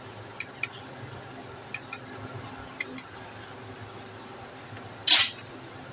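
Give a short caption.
Plastic switch clicks from a handheld stun-gun flashlight.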